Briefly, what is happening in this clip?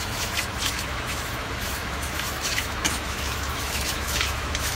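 Silicone spatula mixing wet, soy-sauce-seasoned ground meat in a stainless steel bowl: soft squelching with many small clicks and scrapes against the bowl, over a steady low rumble.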